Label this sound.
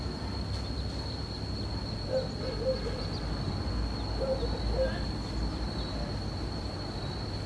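chicken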